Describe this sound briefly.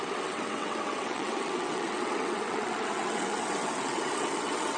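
Tata Hitachi EX200LC crawler excavator's diesel engine running steadily while the machine works its boom and bucket, with brief higher whining tones coming and going.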